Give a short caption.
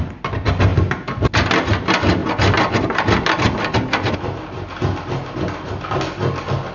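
A block of beeswax being grated on a stainless-steel box grater onto a wooden board.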